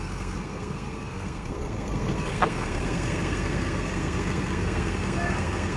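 Heavy diesel engine of a JCB backhoe loader running steadily, a little louder from about one and a half seconds in, with one brief click near the middle.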